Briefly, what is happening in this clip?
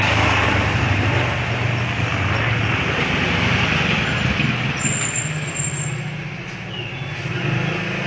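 A motor vehicle's engine running close by.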